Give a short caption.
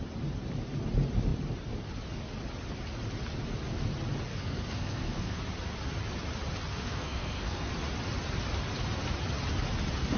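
Heavy rain pouring steadily onto asphalt and tree leaves.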